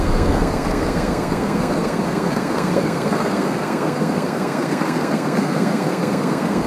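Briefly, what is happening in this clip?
Shallow river water running steadily over a stony riffle.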